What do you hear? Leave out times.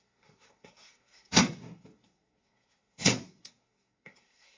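Wooden pool cue striking a plastic CD/cassette player wrapped in a garbage bag.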